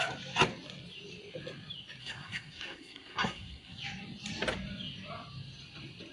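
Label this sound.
rooster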